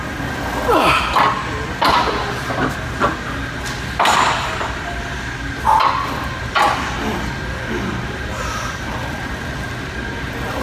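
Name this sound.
leg press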